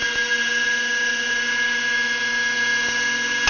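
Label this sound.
meat grinder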